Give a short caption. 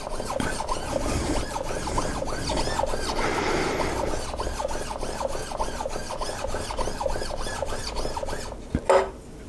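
Steel plane blade rubbed back and forth on a Shapton glass whetstone, a steady rasping scrape of rapid strokes as the leading edge of the blade's back is polished flat.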